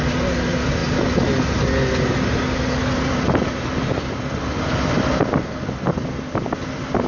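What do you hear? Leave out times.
Inside a small vehicle driving on a road with the window open: the engine runs with a steady hum under loud road and wind noise.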